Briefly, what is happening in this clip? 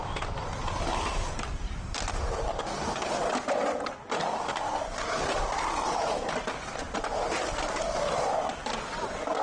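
Skateboard wheels rolling over the concrete of a skatepark bowl, with sharp clacks now and then as the board and trucks strike the surface.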